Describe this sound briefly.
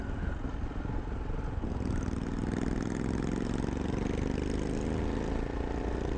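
Royal Enfield Himalayan's 411 cc air-cooled single-cylinder four-stroke engine running under way, over a heavy low rumble.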